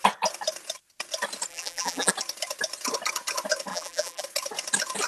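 Wire whisk beating egg yolks in a bowl into a sabayon, the base for hollandaise: rapid, uneven clicking of the wires against the bowl. The sound cuts out for a moment about a second in.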